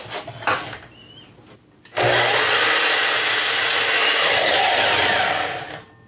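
Sliding compound miter saw cutting a thin wooden strip to length: the blade bites in suddenly, cuts steadily for about three seconds, then winds down. A few light clicks and knocks come before and after the cut.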